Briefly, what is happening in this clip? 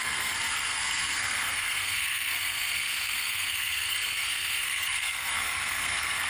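Skydiving freefall wind rushing over the camera's microphone.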